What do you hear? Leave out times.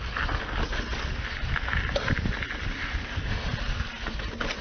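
Mountain bike riding fast on dry dirt singletrack: tyres rolling over loose dirt and gravel, and the bike knocking and rattling over bumps, with low wind rumble on the microphone.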